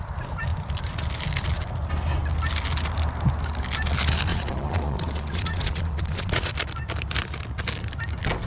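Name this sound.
whisking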